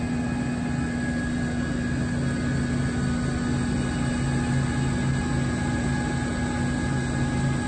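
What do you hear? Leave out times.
Mazak Nexus 510C vertical machining center running under power.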